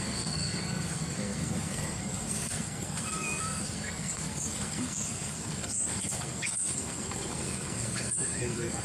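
Forest ambience: a steady high-pitched insect drone over a low background rumble, with a few short high chirps or squeaks in the second half, the loudest about six, seven and eight seconds in.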